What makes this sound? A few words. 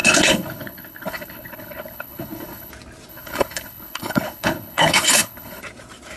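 dishes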